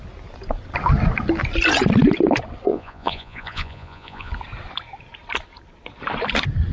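Lake water gurgling and sloshing into a wide-mouth plastic bottle as it is dipped under and filled. The sound is loudest about two seconds in, with small splashes and clicks around it.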